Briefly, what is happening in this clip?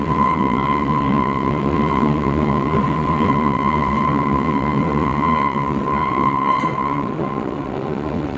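BVG A3L92 U-Bahn train running through a tunnel, heard from inside the car.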